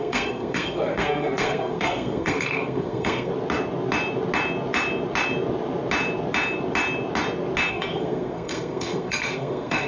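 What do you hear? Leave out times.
Hand hammer striking hot 10 mm steel rod on an anvil while forging the neck of a small spoon.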